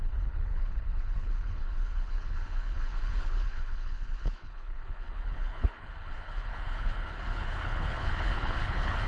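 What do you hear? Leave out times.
Lugeboard wheels rumbling on rough asphalt under a loud rush of wind on the microphone, as the board runs fast downhill.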